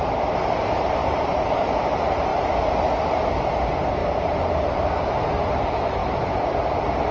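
Steady running noise heard inside a CT251 metro train carriage under way: an even rush and low rumble from wheels and running gear, with no clear rhythm and no change in level.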